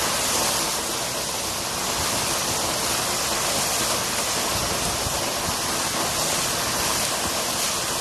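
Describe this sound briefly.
Water gushing steadily from the open end of a rooftop water tower's drain pipe and splashing onto the flooded gravel roof as the tank drains.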